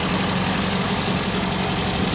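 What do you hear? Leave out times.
Dune buggy engines running.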